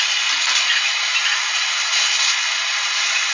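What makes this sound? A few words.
workshop tools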